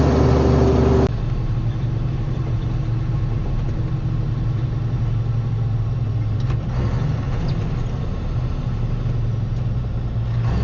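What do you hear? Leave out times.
Mack truck's diesel engine running as the truck is driven, heard from inside the cab.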